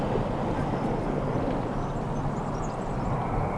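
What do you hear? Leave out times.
Subaru Forester driving on a dirt track: a steady low engine hum with tyre noise from the loose ground.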